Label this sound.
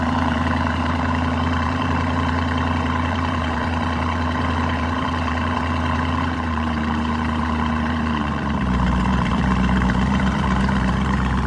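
car engine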